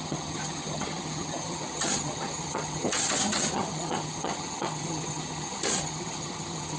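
Pneumatic upholstery staple gun firing staples through fabric into a wooden sofa frame, each shot a sharp snap with a hiss of air. One shot, three in quick succession about a second later, then one more near the end, with lighter clicks and taps between.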